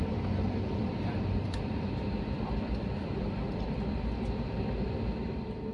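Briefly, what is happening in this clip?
Airbus A320neo jet engines at takeoff thrust, heard inside the cabin: a steady loud roar with a few held tones over the rumble of the takeoff roll.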